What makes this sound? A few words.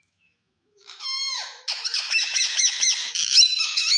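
parakeet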